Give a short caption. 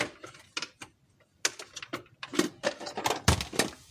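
Hard plastic toy parts handled by hand: irregular clicks, knocks and clatter as a plastic toy jet's canopy and pieces are moved and set down on a table.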